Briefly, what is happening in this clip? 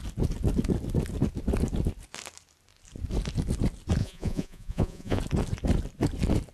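A metal ear hook and tweezers scrape and pick at a hardened crust inside the canal of a silicone ear model, close to the microphone.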